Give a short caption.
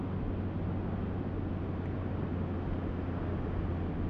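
Ocean surf breaking and washing ashore, with wind buffeting the microphone in gusts.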